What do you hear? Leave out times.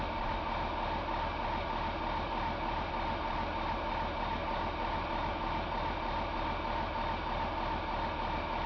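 2008 Cummins ISM inline-six diesel engine running on a test stand at a steady speed, with a fast, even low throb and a steady high whine over it.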